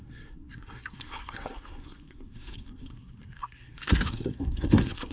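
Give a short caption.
Water sloshing and gurgling against a kayak hull.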